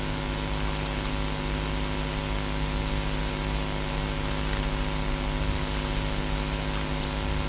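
Steady electrical hum with a layer of hiss underneath, the constant background noise of a recording microphone, unchanging throughout.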